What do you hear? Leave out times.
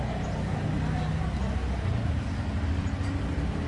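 Street traffic.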